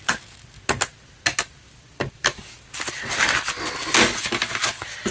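Plastic desk calculator keys pressed, a handful of separate clicks, then a stack of paper banknotes rustling as it is handled, with one sharp snap about three and a half seconds in.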